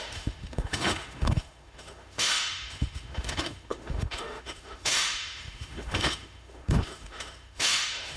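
Barbell loaded with bumper plates being power-cleaned and set back down on gym turf, each rep landing with a thud and a clanking rattle of the plates on the bar that rings and dies away. The landings come several times, about every two and a half seconds.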